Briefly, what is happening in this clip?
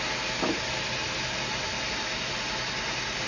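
Sawmill band saw cutting lengthwise through a teak beam: a steady, even cutting noise.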